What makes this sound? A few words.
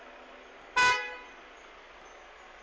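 vehicle horn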